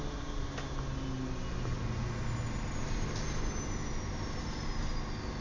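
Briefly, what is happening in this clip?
Scania electric bus's traction motor whining inside the cabin over road and tyre noise.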